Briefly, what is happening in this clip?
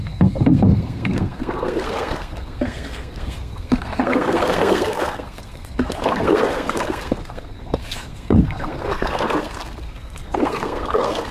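Canoe paddled across water.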